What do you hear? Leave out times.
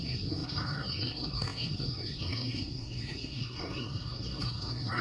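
Crickets trilling steadily in one high, unbroken tone.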